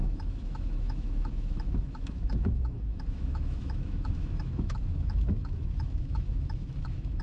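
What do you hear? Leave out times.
Car cabin noise while driving slowly on a wet road and slowing to a stop: a steady low rumble with many scattered sharp taps.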